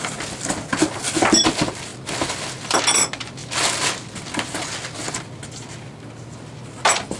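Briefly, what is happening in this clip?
Unboxing noises: cardboard box flaps, plastic air-pillow packing and a hard plastic tool case being handled, giving irregular rustling, crinkling and light knocks.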